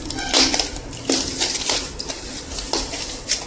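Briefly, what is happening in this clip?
White foam packing wrap being pulled apart, torn and cut open with a pocket knife: irregular rustling, crinkling and tearing, with many sharp crackles throughout.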